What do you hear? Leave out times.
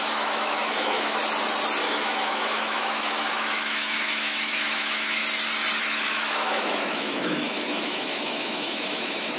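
High-pressure washer jet spraying water in a steady, loud hiss.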